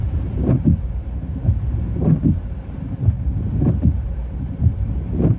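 Storm wind and rain heard from inside a car as a low, steady rumble, with a windshield wiper sweeping about once every second and a half.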